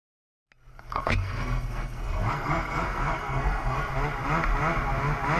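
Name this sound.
snowmobile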